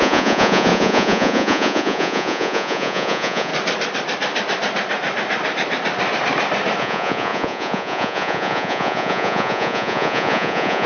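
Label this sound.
steam train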